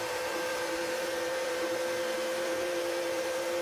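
Electric power sprayer running steadily, its pump motor giving a constant two-note hum under the hiss of the water jet spraying the aircon's aluminium evaporator fins.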